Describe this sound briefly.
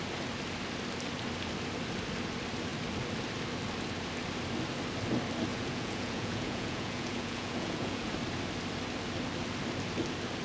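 Steady rain falling.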